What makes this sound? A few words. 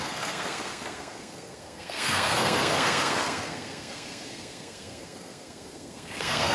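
sea waves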